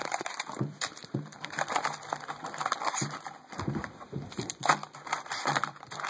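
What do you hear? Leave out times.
Foil trading-card booster packs crinkling and cards being handled, a busy run of short crackles and clicks.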